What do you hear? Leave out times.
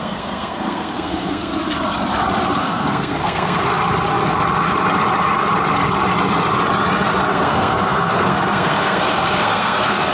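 Drain jetting in progress: water gushes and splashes steadily from a drain pipe into a brick chamber as the jetter hose clears root ingress, with the steady run of the jetting machine underneath.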